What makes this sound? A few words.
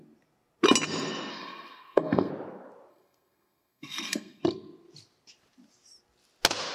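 metal parts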